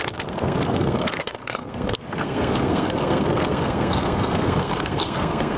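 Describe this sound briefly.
Steady wind rushing over the microphone of a camera on a moving bicycle, mixed with road noise.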